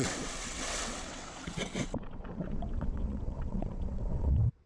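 A person plunging feet-first into a river with a loud splash at the start. About two seconds in the sound turns muffled and dull as the microphone is underwater, with low rumbling and small knocks, and it cuts off abruptly near the end.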